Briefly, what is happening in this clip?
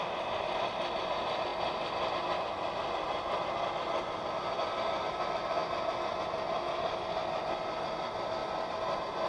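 HO-scale model freight train running steadily along the layout track, its motor and rolling cars giving an even mechanical running sound.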